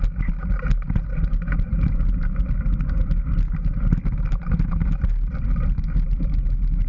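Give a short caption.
Steady, loud ride noise of a vehicle travelling fast along a bumpy dirt trail: a constant drone with many small clicks and knocks from the bumps.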